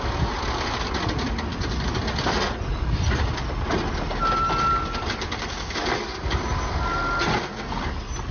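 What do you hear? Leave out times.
Peterbilt garbage trucks with Amrep automated side-loader arms at work: the diesel-like rumble of the truck engines, rising and falling as the hydraulic arm lifts and tips carts into the hopper, with repeated knocks and bangs of the carts and arm.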